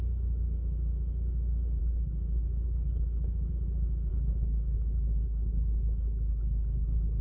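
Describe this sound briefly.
Mazda RX-8's rotary engine running steadily, heard from inside the cabin as a low rumble.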